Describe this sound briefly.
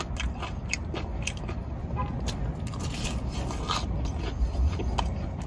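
Close-up chewing of crispy Popeyes fried chicken: a run of small crunches and wet mouth clicks.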